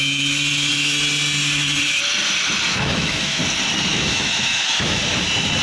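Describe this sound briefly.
Angle grinder cutting through scrap copper pipe, its cutting disc whining steadily and its motor pitch sagging and recovering as it bites into the metal.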